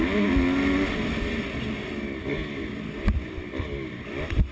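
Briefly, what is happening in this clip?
Dirt bike engine running hard, its revs climbing and dropping again and again as the throttle is worked around a motocross track.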